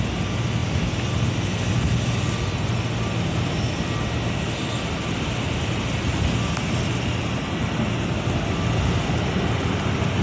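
Hi-rail truck's engine running as it approaches on the rails, a steady low drone, with a single sharp click about six and a half seconds in.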